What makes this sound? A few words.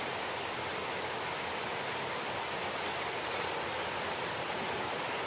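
rain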